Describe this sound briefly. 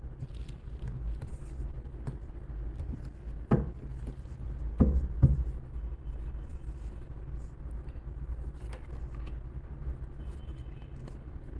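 A deck of tarot cards being shuffled by hand: a long, irregular run of light clicks and scrapes as the cards slide and snap against each other, with a card set down on the table. A steady low hum runs underneath.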